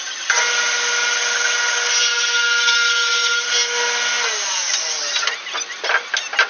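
Table saw cutting through a wooden board: the running blade's whine jumps much louder about half a second in as it bites into the wood, and holds steady through the cut. Its pitch falls away near the end of the cut, followed by a few knocks of wood on the saw table.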